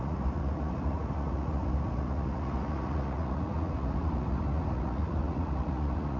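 Airliner cabin noise in flight: a steady, even drone, heaviest in the low end, that does not change.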